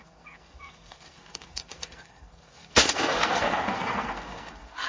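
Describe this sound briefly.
A few short turkey yelps.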